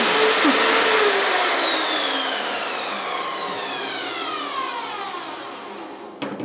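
Small table saw spinning down: its motor and blade whine falls steadily in pitch and fades over about six seconds after a loud start. A couple of sharp knocks follow near the end.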